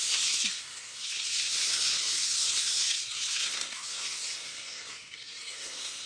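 Strong jet of water from a hose splashing onto bare soil and dry coconut leaves, a steady loud hiss and spatter. It drops briefly about a second in and turns quieter after about four seconds as the jet is aimed closer to the ground.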